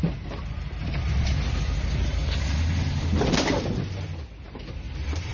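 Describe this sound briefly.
Vehicle engine revving up and down under load, heard from inside the cab, while branches scrape against the windows.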